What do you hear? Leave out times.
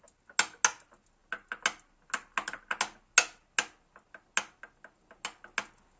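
Metal spoon clicking against a glass bowl while stirring thick strained yogurt with garlic.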